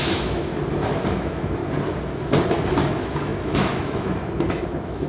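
New Year's fireworks and firecrackers going off at irregular intervals over a steady low rumble, with a sharp bang at the start, two more about two and three and a half seconds in, and smaller cracks after them.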